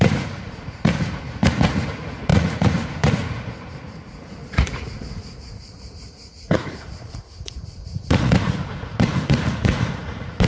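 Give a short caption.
Daytime aerial fireworks bursting in the sky as sharp bangs and cracks.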